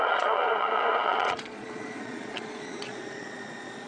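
CB radio receiver on channel 17 playing a loud, rough signal from distant skip stations, with several whining tones mixed in. It cuts off abruptly about one and a half seconds in, leaving a quieter steady hiss of band static with a faint steady tone.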